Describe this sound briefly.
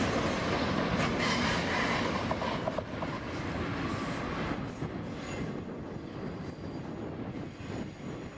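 Double-stack intermodal freight train rolling past: a steady heavy rumble of the loaded cars with wheel clatter over the rail joints and a thin wheel squeal now and then.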